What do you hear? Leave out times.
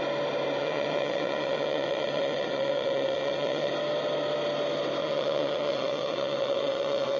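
Radio-controlled model tracked jaw crusher running on its electric motors and gearing: a steady whine over a noisy hiss.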